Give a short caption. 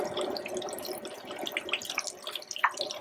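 Coxinhas deep-frying in hot oil in a pan.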